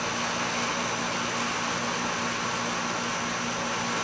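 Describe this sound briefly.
A steady low machine hum with a few held tones under an even hiss, unchanging in level.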